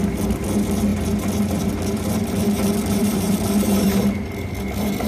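A small electric motor humming steadily at a low, even pitch.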